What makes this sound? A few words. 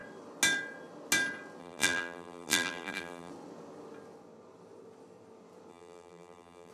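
anvil hammering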